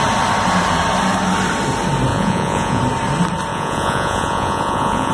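Steady mechanical hum and whir of a running car, with a faint steady high tone through it and a small click about three seconds in.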